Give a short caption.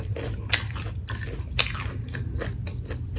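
A person biting and chewing crispy fried battered food close to the microphone. Many sharp crunches are scattered throughout.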